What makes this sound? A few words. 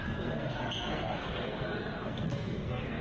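pickleball paddle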